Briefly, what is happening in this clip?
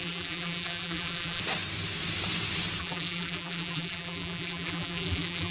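Chicken pieces sizzling as they go into a hot wok of butter, garlic and red pepper, with a spoon scraping them off a bowl and stirring, giving a few light clicks.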